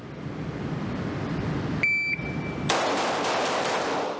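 Shot-timer start beep about two seconds in, then a rapid string of about six pistol shots from an Oracle Arms 2311 Compact, ringing in an indoor range.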